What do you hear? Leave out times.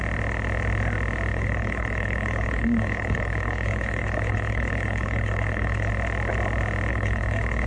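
Steady background drone: a constant low hum with a constant high whine over it, unchanged throughout.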